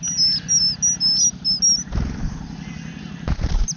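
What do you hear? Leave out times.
Verditer flycatcher nestlings begging: rapid, high-pitched chirps repeated in long runs.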